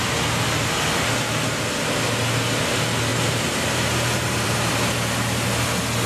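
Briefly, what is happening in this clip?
Metax MP7 high-pressure triplex pump unit running steadily: a continuous mechanical drone with a strong low hum.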